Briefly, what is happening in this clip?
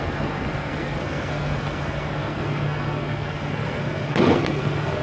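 Distant twin-engine jet airliner's engines running steadily on the runway.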